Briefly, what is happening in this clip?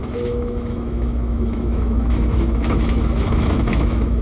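A bus running along, heard from on board: a steady low engine and road rumble with a constant drone, and a few light clicks or rattles.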